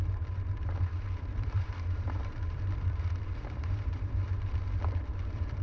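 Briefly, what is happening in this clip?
Car driving on a wet road, heard from inside the cabin: a steady low rumble of engine and tyres on the wet pavement, with scattered light ticks of rain on the car.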